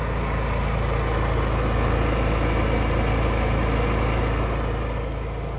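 Honda EU7000iS inverter generator's engine running steadily under load while it powers a 3-ton central-air heat pump, a constant low hum that swells slightly in the middle.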